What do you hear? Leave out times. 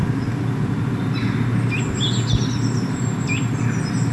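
Small songbirds chirping and trilling, high and quick, from a bird video played through computer speakers, over a steady low hum. A few low knocks come through.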